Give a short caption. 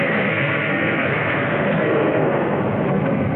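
Steady, dense vehicle engine noise on a muffled early-sound-film track.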